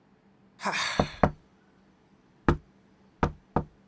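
A breathy exhale about a second in, then knocking on a door: about six separate, sharp knocks at uneven spacing.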